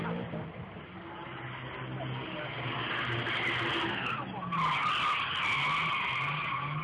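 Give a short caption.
A car drifting and spinning its tyres: the engine revs up again and again in rising sweeps while the tyres squeal and skid on the tarmac.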